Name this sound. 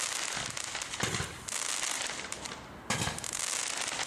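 firework battery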